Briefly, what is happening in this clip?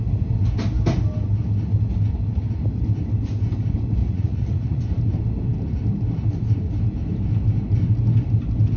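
JNR 113 series electric train running, a steady low rumble.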